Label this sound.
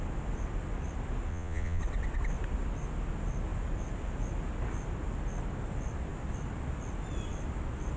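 cricket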